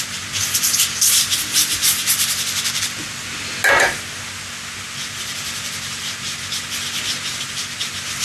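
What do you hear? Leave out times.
Flat paintbrush brushed across watercolour paper in quick, faint, scratchy strokes that come in spells.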